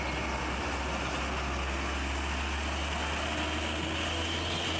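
Hino box truck's diesel engine running with a steady low drone as the truck rolls slowly past, over a constant rushing noise.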